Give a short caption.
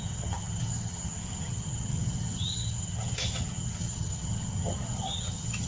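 Steady chorus of crickets and other insects.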